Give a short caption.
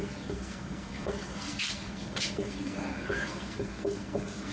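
Felt-tip marker writing on a whiteboard: a string of short squeaks and taps as letters are formed.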